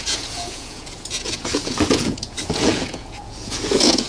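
Hands rummaging through a cardboard box of disassembled outboard motor parts: cloth rags and plastic bags rustle, with a few light knocks and clicks of parts being shifted, the loudest about two seconds in.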